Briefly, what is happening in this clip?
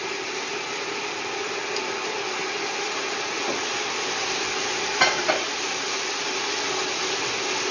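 Diced sweet potato and vegetables sizzling steadily as they fry in a non-stick pan.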